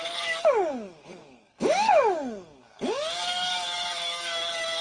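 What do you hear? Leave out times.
Air-powered cut-off tool with a small abrasive disc grinding the bottom off the pivot rivet of a car vent window. It gives a high, steady whine with loud air hiss.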